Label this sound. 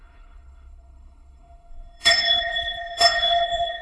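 bell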